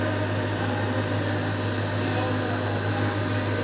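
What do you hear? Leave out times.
Sugar pulverizer running steadily, grinding sugar into powder: a constant low machine hum with a faint high whine over it.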